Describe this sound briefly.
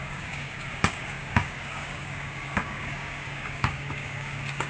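Basketball bouncing on a concrete court: a handful of sharp, separate bounces at uneven spacing, over a steady low hum.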